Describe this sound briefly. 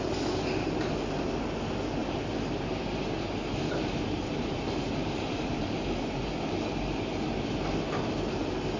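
Automatic scourer-making machine running, its circular knitting head knitting plastic filament into mesh tube: a steady mechanical clatter with scattered sharp clicks.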